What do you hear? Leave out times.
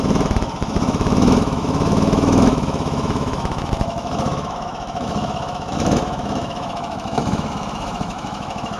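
Small single-cylinder petrol engine of a homemade one-ski snowmobile running.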